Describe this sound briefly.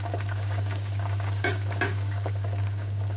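Beaten egg white with chopped tomatoes and spring onions sizzling as it fries on an oiled griddle pan, over a steady low hum.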